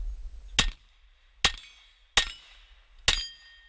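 Five 9 mm shots from a Glock 34 pistol, fired about three-quarters of a second apart, each followed by the ring of a steel plate being hit. A low rumble comes just before the first shot.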